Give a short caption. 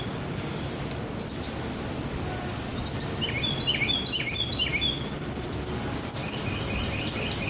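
Wild birds and insects calling.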